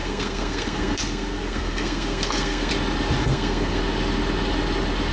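Saucepan of butter, milk and water coming to the boil on the hob: a steady hiss with a few faint clicks.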